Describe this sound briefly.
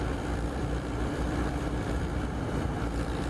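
A 1995 JCB 214S backhoe loader's diesel engine idling steadily.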